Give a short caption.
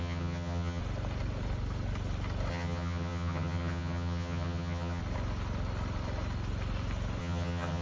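Engine of a slow-moving vehicle running steadily, a low hum under a steady rush of road and wind noise.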